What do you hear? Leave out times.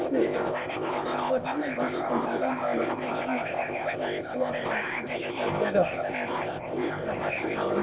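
A crowd of men arguing all at once at close range, many voices talking and shouting over one another in a steady, unbroken din.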